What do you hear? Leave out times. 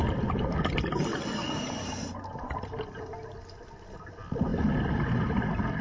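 Scuba diver breathing underwater through an Atomic regulator.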